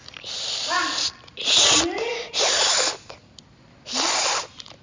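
A child making velociraptor noises by mouth: four breathy hissing snarls, each about half a second long, some with a short rising squeal.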